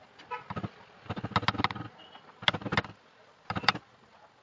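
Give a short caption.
Steel chisel working a wooden block clamped in a metal vise.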